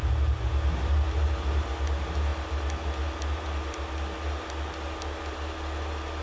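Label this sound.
contact microphone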